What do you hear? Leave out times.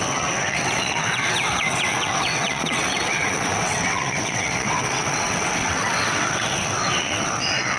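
Outdoor garden ambience.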